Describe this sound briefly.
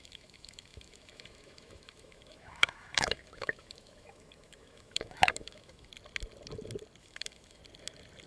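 Water sloshing and gurgling heard through a waterproof camera as it moves at and below the surface.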